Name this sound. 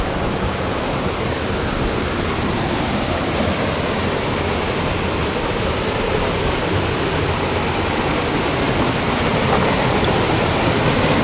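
waterfall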